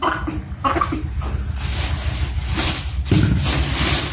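Plastic bag rustling and handling noise, with a sharp knock about three seconds in, over a steady low hum.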